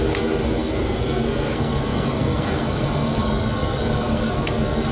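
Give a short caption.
Steady machine drone from the wood-gas engine rig, level throughout with no start-up or change, with a few faint ticks over it.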